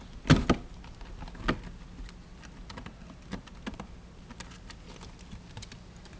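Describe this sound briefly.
Pet rat eating macaroni and cheese: small, fast clicks of chewing and pattering paws on paper towel.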